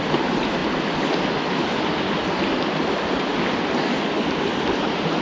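Steady rush of a flowing river rippling past.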